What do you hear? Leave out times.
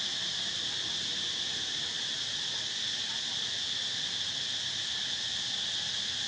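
Steady chorus of insects, a continuous high-pitched drone that does not break or change.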